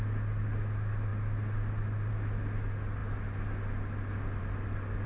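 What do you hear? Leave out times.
Inside a car cruising on a highway: steady cabin noise of engine, tyres and wind, with a constant low drone.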